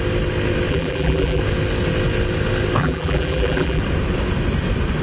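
Taotao Zummer 50cc four-stroke scooter engine running steadily at riding speed, under an even rush of wind and tyre noise. A brief falling tone comes about two and a half seconds in.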